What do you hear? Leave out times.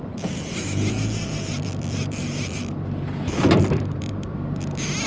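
A boat motor hums steadily at low speed.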